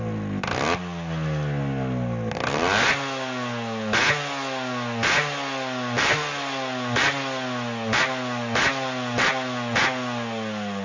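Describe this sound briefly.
Yamaha RX two-stroke single-cylinder motorcycle running through a custom S.U.R aftermarket silencer.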